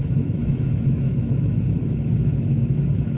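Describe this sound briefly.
Gas burner of a home-made foundry furnace running steadily with a low, even rumble while it heats the melt, with a few faint ticks of metal tools.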